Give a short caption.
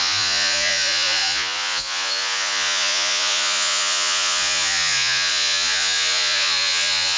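Angle grinder grinding a metal plate clamped in a vise, running continuously with its motor pitch rising and falling as the disc bites and eases off.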